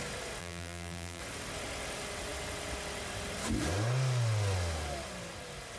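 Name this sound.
car engine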